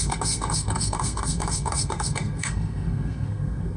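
A pump mist spray (MAC Fix+) spritzed onto the face in a quick run of short sprays, about six a second, stopping about two and a half seconds in.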